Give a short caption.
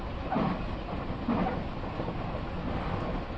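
Nankai electric commuter train running at speed, heard from inside the car: a steady rumble of wheels on rail and running gear.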